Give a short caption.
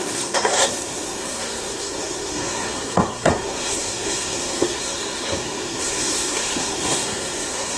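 Hot breaded chicken sizzling in a pulled-out Ninja air fryer basket while a metal fork turns the pieces over. Sharp clinks of the fork against the basket come now and then.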